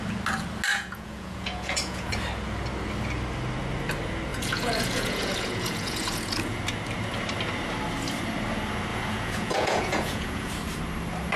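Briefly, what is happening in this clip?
Cooked lentils (dal) are poured from an aluminium pressure cooker into a steel bowl.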